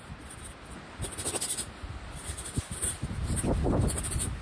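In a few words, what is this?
wind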